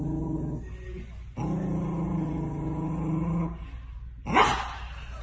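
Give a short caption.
A small terrier growling at its reflection in a mirror.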